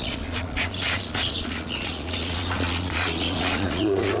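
Gloved hand scratching and rustling through dry pine needles and potting soil in a planter: a run of soft, irregular scrapes.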